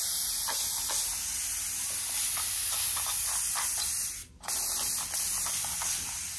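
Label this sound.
spray bottle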